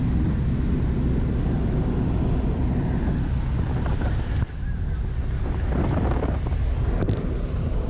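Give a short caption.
Steady drone of a high-wing single-engine light airplane's engine and propeller, heard from inside the cabin in level flight, with wind noise on the microphone.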